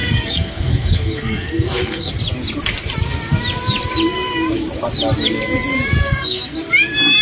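Animal calls repeated throughout: quick high downward chirps mixed with longer held calls.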